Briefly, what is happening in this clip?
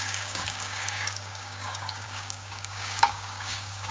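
Oil sizzling under a paratha frying on a hot flat griddle (tawa), a steady hiss with scattered sharp clicks and scrapes from the spoon and tongs working it on the pan.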